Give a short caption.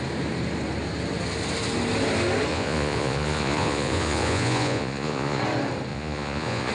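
A pack of limited late model dirt-track race cars at full throttle, their V8 engines revving up and down as they pass.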